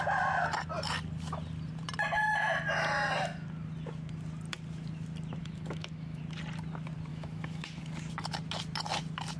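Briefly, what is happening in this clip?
A metal spoon clicking and scraping against a wooden mortar as a chili sauce is stirred and worked.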